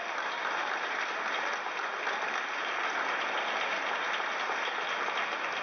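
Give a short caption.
Audience applauding steadily in a hall, a dense wash of many hands clapping without a break.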